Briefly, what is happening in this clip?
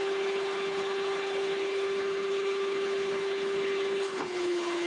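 Kärcher NT 221 wet-and-dry shop vacuum, 900 W, switched on and running with a loud, steady whine.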